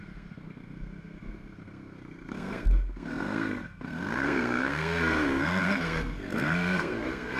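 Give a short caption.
Dirt bike engine being ridden hard, its pitch rising and falling over and over with throttle and gear changes.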